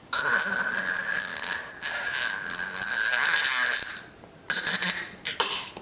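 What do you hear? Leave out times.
A baby making noise in his high chair.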